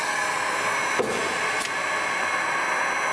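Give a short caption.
Scotchman CPL 315 HFA automatic cold saw, with a 180-tooth black oxide blade turning at about 18–20 RPM, cutting 9/16-inch threaded rod in automatic mode.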